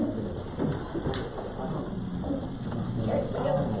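A congregation getting up from their seats: shuffling and handling noises with a sharp click about one and a half seconds in, under a low murmur of voices.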